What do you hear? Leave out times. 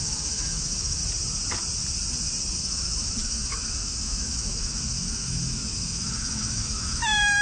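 Tabby cat meowing a few times.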